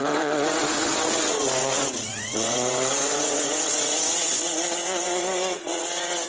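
Off-road race buggy accelerating hard past at full throttle. Its engine note climbs in pitch, drops with a gear change about one and a half seconds in, then climbs again, over a loud steady hiss.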